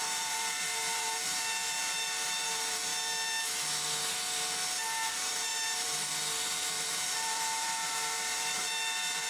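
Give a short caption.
CNC router spindle carving a wooden door panel: a steady high whine over the hiss of the bit cutting wood, with a tone that keeps breaking off and coming back.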